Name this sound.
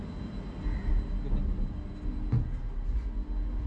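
cable car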